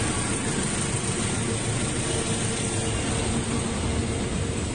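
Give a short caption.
Freight train of empty flat container wagons running through the station close by.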